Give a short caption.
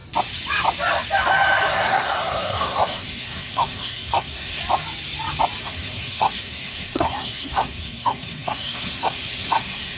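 Chickens clucking faintly in the background, with short clucks repeating irregularly throughout.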